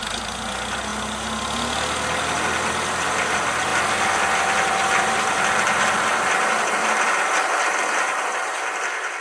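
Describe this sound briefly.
52-inch, 32-tooth circular sawmill blade spinning free with a steady whirr and hiss.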